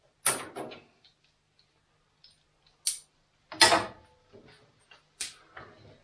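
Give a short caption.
A loose new steel sill panel knocking and clanking against the VW T2's body and sill as it is handled and lifted off. There are about five sharp metallic knocks with short tails.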